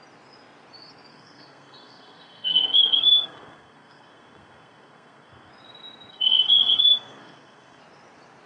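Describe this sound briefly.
Male large niltava (Niltava grandis) singing.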